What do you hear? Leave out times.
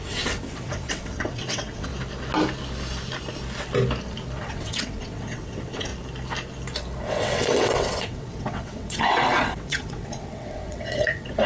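Close-miked eating sounds: quiet chewing of rice and rolled omelette, with scattered soft mouth clicks.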